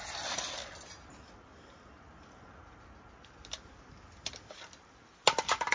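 Light clicking and clinking of small hard objects being handled. A short rustle at the start and a few single clicks are followed near the end by a quick, louder cluster of sharp clicks.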